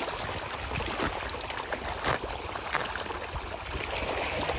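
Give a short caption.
A dense crowd of pond fish splashing and churning the water at the surface, a continuous patter of many small splashes.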